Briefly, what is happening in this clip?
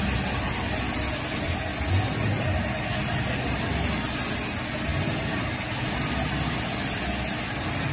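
Carpet extractor's vacuum and spray running steadily as the steel extraction wand is drawn across the carpet, a constant hiss.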